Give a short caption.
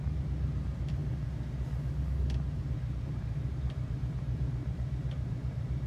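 Vehicle engine and road noise heard from inside the cab while driving slowly.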